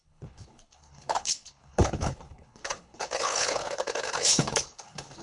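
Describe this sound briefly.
Rock Dragon D5 Beyblade Burst top spinning in a plastic stadium.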